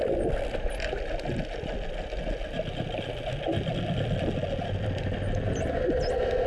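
Underwater sound: a steady low drone of a boat engine carried through the water, with several short dolphin whistles that dip and rise in pitch in the second half.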